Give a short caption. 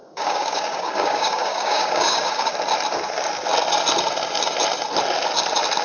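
Amazon Commercial Barista espresso machine's water pump pulsing as it pushes fresh water through during the rinse stage of its descale cycle.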